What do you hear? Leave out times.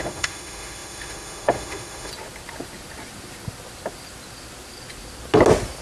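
Steel plier halves and a pivot bolt being handled and fitted together on a wooden bench: scattered small metallic clicks and clinks, some ringing briefly.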